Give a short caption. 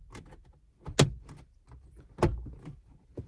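Renault Kwid centre dash trim panel being pressed in by hand, its plastic clips snapping into place.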